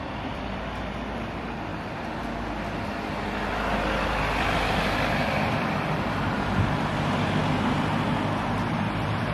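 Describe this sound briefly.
Road traffic.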